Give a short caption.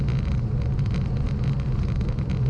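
Steady road noise from travelling along the road: a low, even drone with wind buffeting the microphone, unbroken throughout.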